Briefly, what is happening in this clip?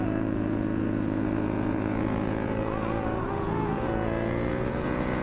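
Motorcycle engine running steadily under way.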